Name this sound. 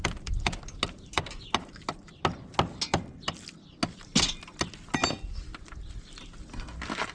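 knocking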